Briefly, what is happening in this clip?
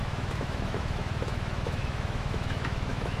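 Steady light rain falling in woodland, an even hiss with scattered drops ticking, over a steady low rumble.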